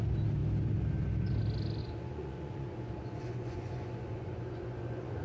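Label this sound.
engine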